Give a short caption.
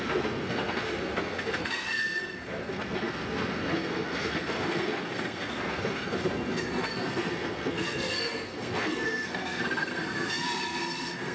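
Freight train of railway tank cars rolling slowly past, steel wheels rumbling and clacking on the rails, with short high-pitched wheel squeals several times.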